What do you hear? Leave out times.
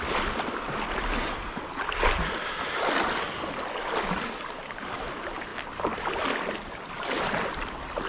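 Shallow creek water sloshing and splashing in uneven swells as someone wades through it.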